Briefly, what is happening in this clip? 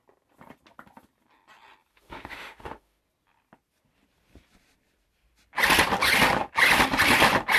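Soft clicks.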